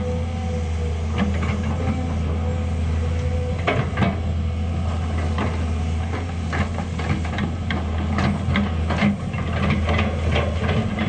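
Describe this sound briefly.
Volvo EC210B crawler excavator's diesel engine running steadily under load as the boom and bucket work, with scattered clanks and scrapes from the steel bucket against rock and dirt.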